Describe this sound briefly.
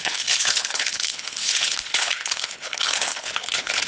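A shiny foil trading-card booster-pack wrapper crinkling as hands pull it open.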